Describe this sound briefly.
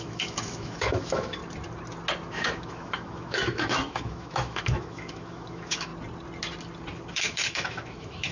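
Metal pressure cooker being handled: scattered clanks, clicks and knocks as its lid is fitted and locked on and the cooker is set down on an electric coil burner.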